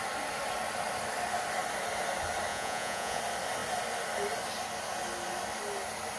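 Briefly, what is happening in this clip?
Handheld hair dryer running steadily, blowing air onto a dog's coat.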